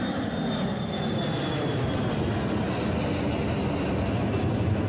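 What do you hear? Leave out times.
Twin-engine jet airliner passing low overhead.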